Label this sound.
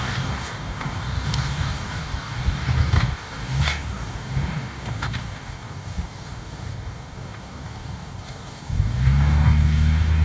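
car engine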